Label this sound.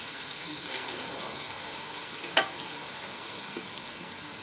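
frying food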